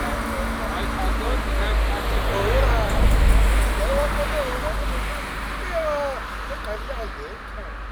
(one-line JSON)
{"title": "Zhishan Rd., Taimali Township - Night outside the store", "date": "2018-04-02 22:01:00", "description": "Night outside the store, Dog barking, traffic sound", "latitude": "22.61", "longitude": "121.01", "altitude": "15", "timezone": "Asia/Taipei"}